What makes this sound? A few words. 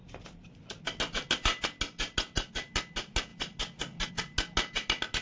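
metal tapping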